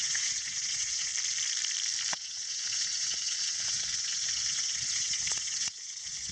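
Bacon strips, grouse hearts and gizzards sizzling in a cast-iron skillet: a steady, dense hiss of frying fat with small pops. The sound drops abruptly twice, about two and a half seconds in and again about six seconds in.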